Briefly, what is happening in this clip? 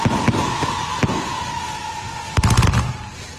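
Fireworks going off.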